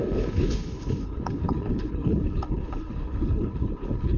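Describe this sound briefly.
Wind buffeting the microphone of a handlebar-mounted camera as a mountain bike rolls along a paved path: a loud, steady low rumble.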